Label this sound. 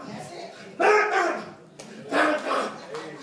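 human voice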